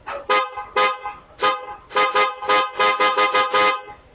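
Aftermarket twin scooter horns sounded in about a dozen short toots from the handlebar horn switch: two separate blasts in the first second, then a quick run of beeps from about two seconds in.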